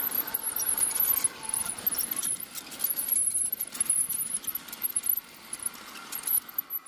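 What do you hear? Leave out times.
Homemade remote-controlled hydraulic bulldozer running, with a steady high-pitched whine from its motors and hydraulic pump and scattered squeaks and clicks from its tracks and moving parts as it works dirt.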